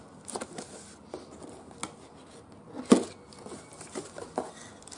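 Cardboard box being opened with a kitchen knife: the blade slitting the tape and the flaps being pried up, scattered scraping and rustling clicks with one louder knock about three seconds in.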